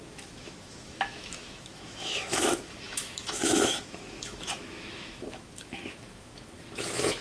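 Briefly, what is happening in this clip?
Person eating beef pho: chewing and slurping long rice noodles and broth, with several short, louder slurps spread through.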